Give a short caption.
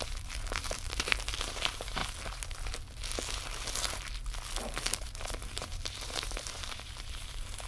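Hands kneading, squeezing and pulling apart fluffy cloud slime mixed with white foam: a continuous run of soft crackling, tearing and crunching as the slime stretches and rips.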